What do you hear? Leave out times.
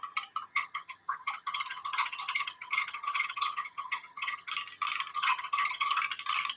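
A spoon stirring whey protein powder into half a glass of water, clinking rapidly and continuously against the inside of the drinking glass.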